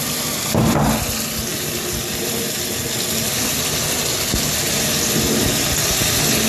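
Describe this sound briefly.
Garden egg stew frying and sizzling steadily in a stainless steel pot on the stove.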